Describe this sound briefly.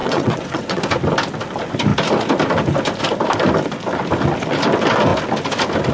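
Steady rain pattering, with many sharp individual drops striking close by.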